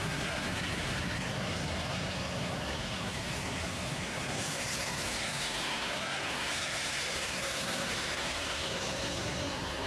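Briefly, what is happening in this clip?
A jet airliner approaching to land in heavy rain: a steady wash of rain and engine noise.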